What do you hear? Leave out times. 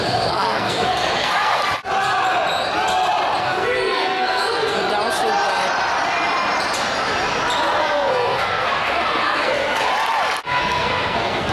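Live gym sound of a basketball game: echoing crowd chatter and shouts over a basketball being dribbled on the hardwood court.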